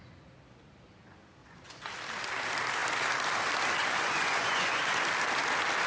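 Audience clapping, starting abruptly about one and a half seconds in and building to steady applause.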